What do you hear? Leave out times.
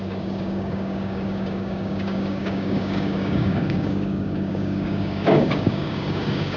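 Bridging tank's engine running steadily while its scissors bridge unfolds.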